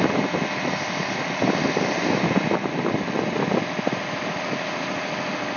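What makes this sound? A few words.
fire engine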